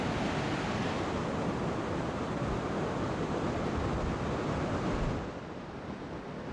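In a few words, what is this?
ocean surf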